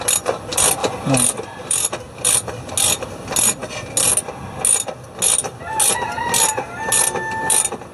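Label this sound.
ratchet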